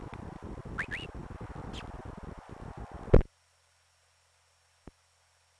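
Wind buffeting the microphone, with two short rising chirps about half a second in. A sharp knock comes about three seconds in, after which the wind noise stops and only a faint steady hum and hiss remain.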